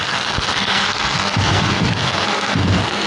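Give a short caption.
Kikil (beef skin), chilies and aromatics sizzling in a hot wok with a little water just added, stirred with a metal ladle that scrapes a few times.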